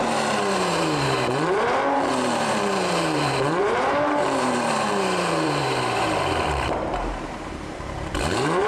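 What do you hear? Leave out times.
Toyota MK5 Supra's 3.0-litre turbocharged B58 straight-six revved repeatedly while standing, through a valved catback exhaust and catless downpipe with the valves open.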